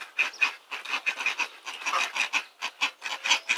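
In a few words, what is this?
duck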